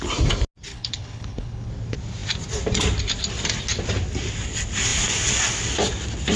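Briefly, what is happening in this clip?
Clatter of hand-tool work and handling in a garage: a run of sharp clicks and knocks.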